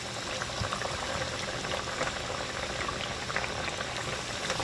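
Battered mahi pieces with a crushed-chip crust sizzling and bubbling in hot peanut oil in a frying pan: a steady crackling hiss dotted with small pops.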